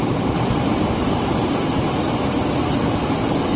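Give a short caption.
Trane air handler's blower motor running steadily, still on after the thermostat call for fan has been removed while the new time-delay fan relay holds it on for its off-delay.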